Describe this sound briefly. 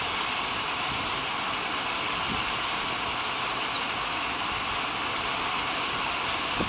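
Steady, even outdoor background hiss with a few faint, brief high chirps.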